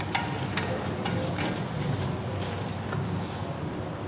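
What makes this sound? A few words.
brake caliper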